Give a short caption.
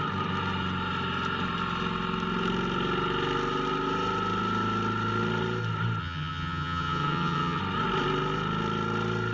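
Motorcycle engine running under way, its note shifting up and down several times with throttle changes, over steady rushing noise.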